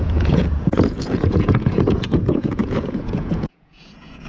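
Irregular clicking, knocking and rattling of hands working a motorcycle battery and its rubber retaining strap inside a plastic under-seat compartment. It cuts off abruptly about three-quarters of the way through, leaving only a faint background.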